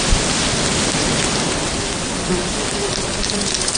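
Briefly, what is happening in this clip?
Baby hedgehogs eating.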